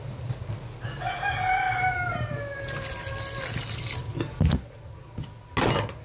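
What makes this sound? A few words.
rooster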